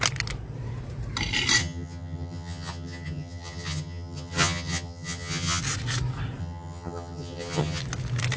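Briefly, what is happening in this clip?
Small handling sounds: a foil packet rustled and torn open, and a steel spoon clinking and scraping against clay bowls, in scattered taps over a low steady hum.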